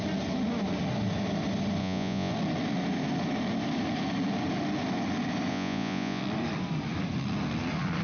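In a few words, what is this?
motorcycle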